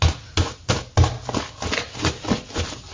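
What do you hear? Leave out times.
Fluffy slime being kneaded and squeezed by hand, making irregular wet squishes, pops and slaps, a few of them sharper smacks.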